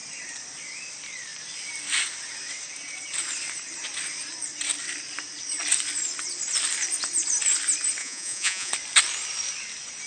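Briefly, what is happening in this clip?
Outdoor ambience of insects chirping steadily in a high register, with occasional bird chirps.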